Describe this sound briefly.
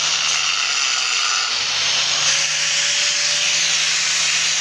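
Electric angle grinder running and grinding into a cracked steel pipe post, cutting a groove along the crack so the weld will take.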